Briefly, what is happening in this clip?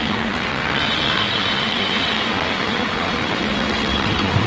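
Steady hum of road traffic.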